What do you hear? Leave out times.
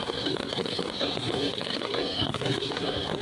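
Aerial fireworks display: a dense, unbroken barrage of shell bursts, bangs and crackling. Over it runs a continuous high whistling that falls in pitch again and again.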